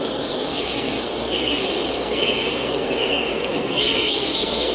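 Outdoor countryside ambience: a steady background hiss with birds chirping in short repeated calls through the second half, and a brief click at the very start.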